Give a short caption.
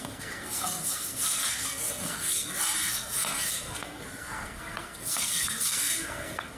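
A large heavy knife slicing a yellowfin tuna loin on a wooden chopping block.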